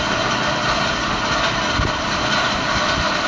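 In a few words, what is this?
machine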